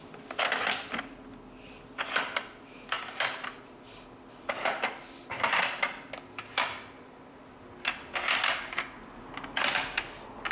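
Plastic car pieces of a sliding-block traffic-jam puzzle sliding and clacking against each other and the plastic tray, in short clusters of clicks about every second, with brief pauses between moves.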